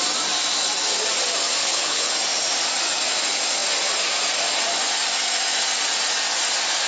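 PVC foam board extrusion line running: a loud, even machine hiss and whir with a few steady high-pitched whines in it, unchanging throughout.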